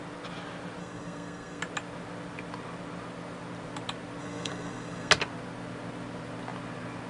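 A handful of sharp, separate clicks from a computer keyboard and mouse as text is copied and pasted, the loudest about five seconds in. A steady low hum runs underneath.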